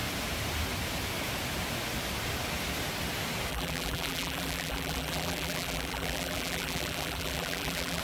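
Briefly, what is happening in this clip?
Heavy rain shower pouring down on a paved path, hedges and grass: a dense, steady hiss of rain.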